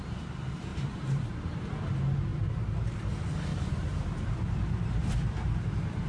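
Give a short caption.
Scania Citywide LFA articulated city bus driving, heard from inside the passenger cabin.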